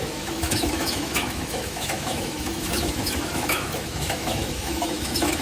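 Metal concealed cabinet hinges clinking and shuffling against each other in a plastic bag as a hand rummages through them, with irregular sharp clicks over the steady hum of a hinge assembly machine running.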